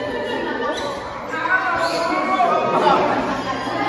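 Indistinct chatter of several people talking at once in a large indoor room.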